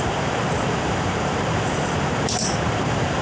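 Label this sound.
computer click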